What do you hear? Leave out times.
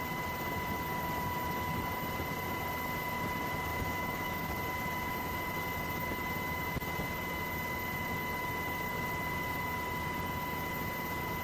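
Steady aircraft engine noise: a constant roar with a high, unchanging whine.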